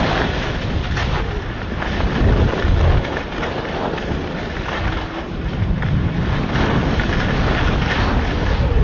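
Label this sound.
wind noise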